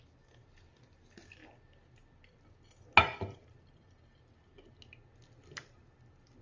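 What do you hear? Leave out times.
A glass food storage dish being handled and filled: scattered knocks and clinks of glass, with a soft scraping, rustling patch as dressed shredded chicken and vegetables are spooned in with a wooden spatula.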